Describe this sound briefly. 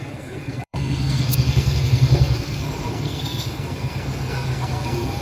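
An engine running steadily, a low rumble with a fine regular pulse.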